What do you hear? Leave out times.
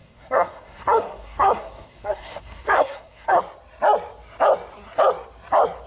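Rottweiler giving threatening, aggressive barks.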